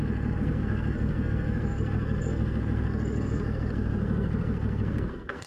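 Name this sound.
motorcycle engine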